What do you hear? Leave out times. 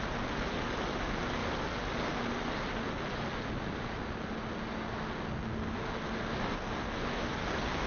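Wind rushing hard over a camera microphone mounted on a small electric RC biplane in flight, with a steady low hum from its electric motor and propeller underneath.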